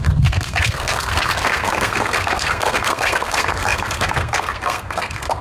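A crowd applauding: many hands clapping in a dense patter that builds about half a second in and tapers off near the end.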